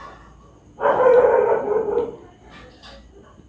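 A dog barking, one burst starting a little over half a second in and lasting about a second, followed by a few fainter short sounds.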